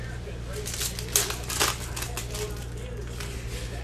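Trading cards and their plastic holders handled by hand: light rustling with a few sharp clicks, the sharpest between about one and two seconds in, over a steady low room hum.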